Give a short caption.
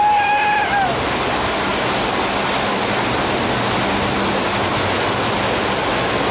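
Strong wind and rough, breaking sea making a steady loud roar.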